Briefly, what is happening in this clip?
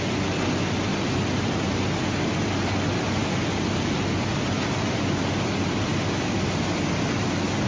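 Mushroom pre-cooking (blanching) machine line running.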